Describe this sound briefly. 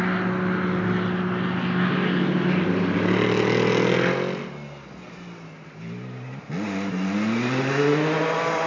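Off-road racing engines at high revs in a run of short clips. First a side-by-side buggy's engine runs loud and rough.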